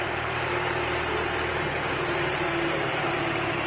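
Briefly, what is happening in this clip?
Tractor front-end loader's engine running steadily, its speed shifting up and down several times as it works the loader arms to lift a bucket of coal over a steam locomotive's tender.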